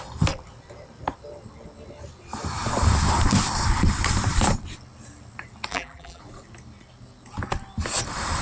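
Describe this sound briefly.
Small fluffy dog humping a plush toy on a bed close to the microphone.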